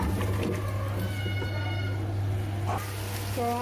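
A spatula stirring and scraping food in an aluminium pot, with a few scrapes in the first second. About a second in comes a short, high, steady call lasting about a second, and a voice sounds near the end.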